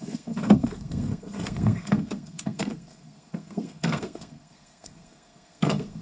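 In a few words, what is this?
snowmobile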